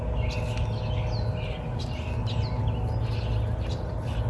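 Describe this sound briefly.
Small birds chirping and calling in the background, many short high chirps throughout, over a steady low hum.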